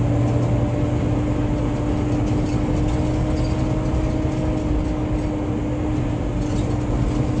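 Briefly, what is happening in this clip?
Volvo B9TL double-decker bus heard from the upper deck while under way: the engine runs with a steady whine of the kind enthusiasts call a 'hoover', like a vacuum cleaner.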